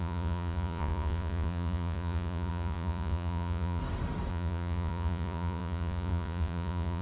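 Home furnace running, a steady low rumble with a faint steady whine over it, a little loud.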